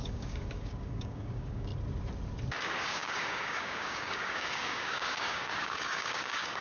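Low steady rumble of a car's cabin while driving, which cuts off about two and a half seconds in. It gives way to a steady hiss with scattered clicks and knocks.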